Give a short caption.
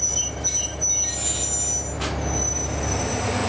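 NIR 111 Class GM diesel locomotive hauling a train of ballast hopper wagons past: the deep throb of its diesel engine over the rumble and rattle of the wagons' wheels on the rails.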